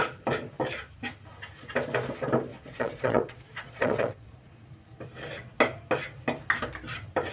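Metal spoon scraping and stirring in a nonstick frying pan, working flour into melted butter for a roux. The strokes come quickly, about two a second, with a pause of about a second midway.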